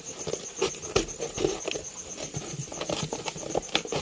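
Scissors cutting into a thin plastic soda bottle: irregular snips and crackling of the plastic as the blades work through it.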